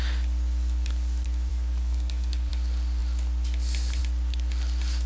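A steady low hum under faint, scattered clicks and short scratches of a stylus writing on a tablet screen, with a brief cluster of scratching about four seconds in.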